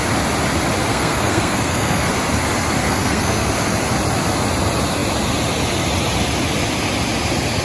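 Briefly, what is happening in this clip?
Waterfall pouring into a pool and a rocky creek rushing over stones.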